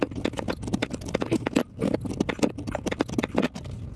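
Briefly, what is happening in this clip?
Metal adjustable wrench on a water-line compression nut at a shut-off valve: a long run of clicks, taps and scrapes as the wrench is fitted, turned and repositioned to unscrew the dishwasher supply line.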